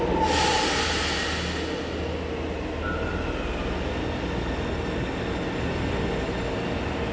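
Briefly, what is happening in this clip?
São Paulo Metro trains rumbling steadily in an underground station.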